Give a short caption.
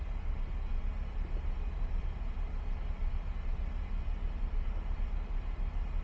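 Car driving on a city street: steady road and engine noise with a strong low rumble and an even hiss of tyres on the road.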